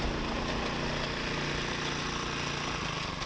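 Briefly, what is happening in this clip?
Governed 6.5 hp small engine of a Yerf-Dog go-kart running under load as the kart is driven, its pitch shifting a few times. The kart is down on power and struggles up a hill on the governed engine and stock jet.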